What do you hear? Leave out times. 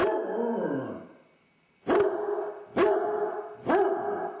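Basset hound barking again and again.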